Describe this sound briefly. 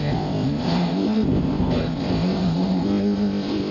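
BMW 318is E30 rally car's four-cylinder engine heard from inside the cabin, accelerating hard through the gears.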